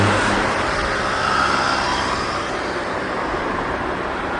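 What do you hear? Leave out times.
A motor vehicle driving past on a city street.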